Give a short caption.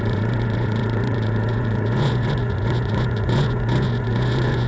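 ATV (quad) engine running under way over snow, its pitch wavering and stepping up and down with the throttle.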